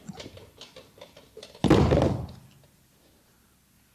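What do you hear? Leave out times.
Barbell and weight plates knocking.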